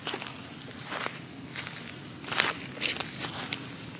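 Footsteps on garden soil and dry leaves: a few irregular, crackly steps each second over a low steady rumble.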